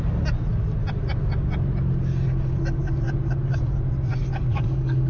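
Whipple-supercharged 6.2-litre V8 of a 2011 Camaro SS holding a steady low note while cruising, heard from inside the cabin. Scattered light clicks run over it.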